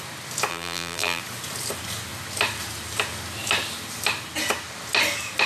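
Kitchen knife chopping green beans into short pieces on a round wooden chopping board: about a dozen crisp knocks, roughly two a second, unevenly spaced.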